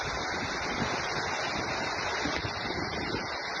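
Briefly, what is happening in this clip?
Muddy floodwater rushing down a street in a steady, loud rush, with wind buffeting the microphone.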